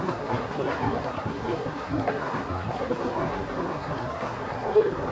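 Department-store escalator running: a steady low rumble from its electric drive under a dense wash of hall noise, with a few light clicks and knocks.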